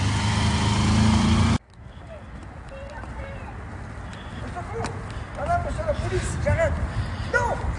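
A motor vehicle running close by with a steady hum and hiss, cut off abruptly about one and a half seconds in. After that, quieter street sound with faint short voices.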